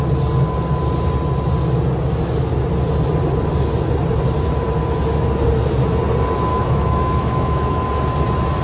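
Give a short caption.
Keihan 8000 series electric train standing at the platform, its onboard equipment giving a steady hum with a high held tone.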